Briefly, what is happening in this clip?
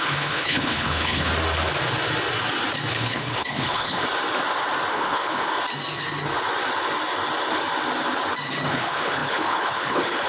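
Electric meat band saw running steadily, its blade cutting through boneless beef silverside as the meat is pushed through in slices and cubes.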